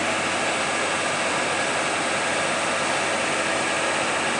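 Heavy dump truck's engine running hard and steady, a loud even rushing noise with a faint steady hum, as the truck struggles on the steep climb.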